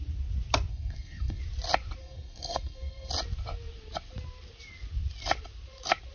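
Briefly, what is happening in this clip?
Small kitchen knife chopping fresh parsley on a wooden cutting board.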